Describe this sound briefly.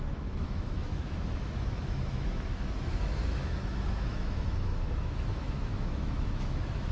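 Steady street traffic noise: car engines and tyres making a low, even rumble.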